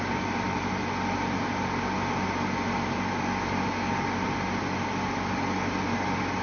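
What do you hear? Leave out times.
Vertical flour mills, belt-driven by electric motors, running: a loud, steady mechanical drone with constant humming tones.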